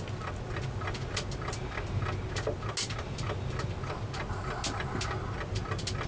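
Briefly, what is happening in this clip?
Sharp, irregular clicks and crackles, with fainter ticking underneath.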